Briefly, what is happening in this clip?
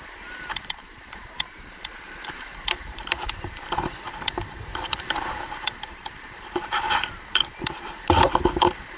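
Airflow noise and rustling on an action camera's microphone while flying under a tandem paraglider, with scattered clicks and knocks from the camera pole being handled.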